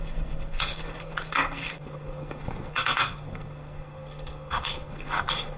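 Kitchen knife cutting a red onion on a wooden cutting board: several short, irregular knocks of the blade against the board.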